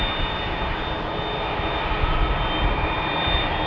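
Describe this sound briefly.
Airbus A320-214's CFM56 turbofan engines running at low taxi thrust as the jet turns onto the runway: a steady jet whine with thin high tones, some slowly sliding in pitch, over an uneven low rumble.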